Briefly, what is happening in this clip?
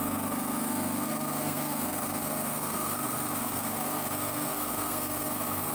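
MAXIS automatic carpet washing machine running steadily: an even motor hum with several steady tones and a high hiss over it.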